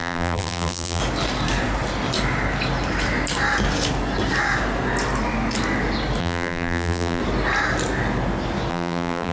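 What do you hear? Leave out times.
Fingers tearing deep-fried luchi on a steel plate and the eater chewing, with sharp crisp clicks.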